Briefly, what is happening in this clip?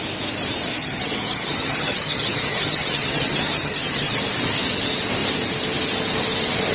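Steady hissing noise of a plywood mill's veneer core composer line in operation, even throughout, with a faint low hum under it.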